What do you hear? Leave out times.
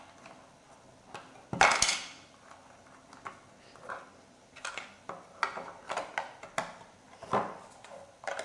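Plastic LEGO plates clicking and clattering as they are picked from a loose pile and pressed onto the tank's roof. The sounds come in irregular bursts.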